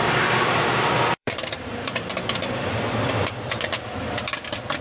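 Popcorn popping in a kettle popcorn machine: many sharp, irregular pops over the machine's steady low motor hum. They start about one and a half seconds in, after a steady rushing noise.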